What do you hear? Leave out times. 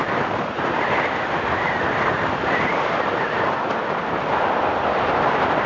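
Jet engines of a Flybe Embraer E175 (twin GE CF34 turbofans) running as the airliner taxis onto the runway.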